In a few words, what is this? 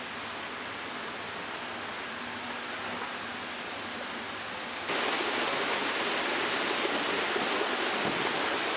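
running water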